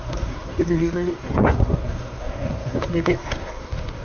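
Wind and road rumble on a moving bicycle's camera microphone, with a short pitched sound coming back about every two seconds and a louder rustling knock about one and a half seconds in.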